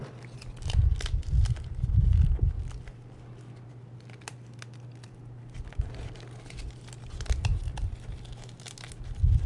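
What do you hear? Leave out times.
Hands crushing and crumbling hard pieces of gym chalk in a tub of chalk powder: irregular crunches and sharp snaps.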